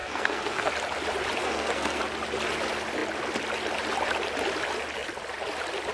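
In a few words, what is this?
river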